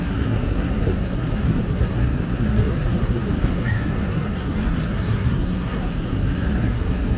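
Street ambience of a city at night: a steady low rumble of traffic.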